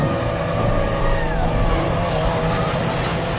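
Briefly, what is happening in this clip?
Formula One McLaren-Mercedes V10 engine heard onboard at steady high revs.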